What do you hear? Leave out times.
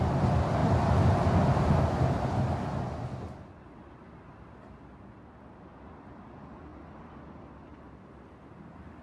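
Steady rumble of a vehicle travelling at highway speed, heard from inside the vehicle, swelling and easing a little.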